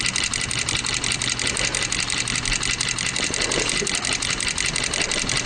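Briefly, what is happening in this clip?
Model electromagnetic beam engine of brass and steel running steadily. Its two solenoid coils drive the plungers, rocker beam and flywheel, making a fast, even mechanical clatter.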